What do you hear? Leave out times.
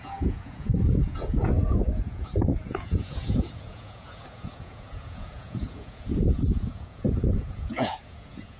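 Wind buffeting the microphone in irregular low gusts.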